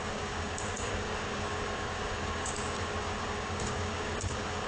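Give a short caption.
A few short clicks from a computer keyboard and mouse, some in quick pairs, over a steady background hum.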